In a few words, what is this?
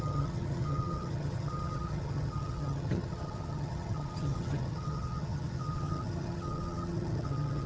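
excavator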